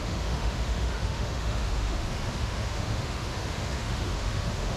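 Steady, even rushing noise with a low rumble, with no distinct events.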